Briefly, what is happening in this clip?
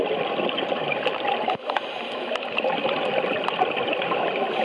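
Scuba diver's exhaled air bubbling and gurgling from the regulator, heard underwater through the camera housing as a continuous muffled churning that swells and fades.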